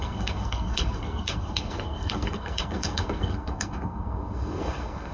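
Handmade wooden finger engine pumped by hand: its lever, connecting rod and flywheel crank give irregular light clicks and knocks, about two a second. The clicks stop about three and a half seconds in as the engine is let go.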